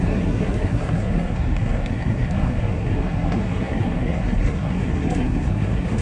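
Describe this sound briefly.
Steady road noise inside a moving truck's cab at highway speed: engine drone with tyre and road rumble.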